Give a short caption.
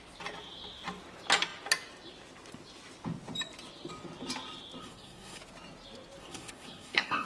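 Irregular metallic clinks, knocks and taps of a cast brake caliper being handled and fitted back over the front brake disc, some strikes ringing briefly.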